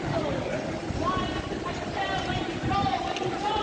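Busy city street: passersby talking close by over steady traffic noise.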